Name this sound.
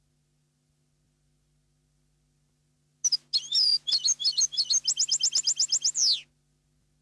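goldfinch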